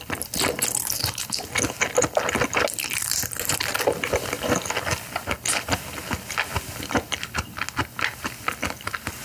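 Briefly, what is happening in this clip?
Close-miked chewing of a raw carabinero prawn: dense, quick wet clicks and smacks.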